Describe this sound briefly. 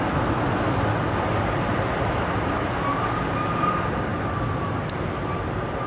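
Jet engine noise from a Boeing 777 Freighter's GE90 turbofans as the airliner taxis past on the runway.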